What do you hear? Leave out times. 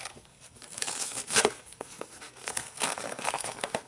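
A LEGO Bionicle cardboard box being torn open by hand: irregular crinkling and ripping as its top flaps and lining are pulled apart.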